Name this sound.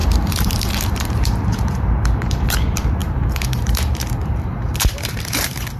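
card pack wrapper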